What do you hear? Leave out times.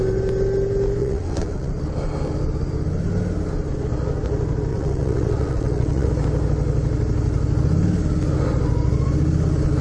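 Honda Shadow 750's V-twin engine running steadily as the motorcycle rides slowly, its pitch dipping and rising a little with the throttle.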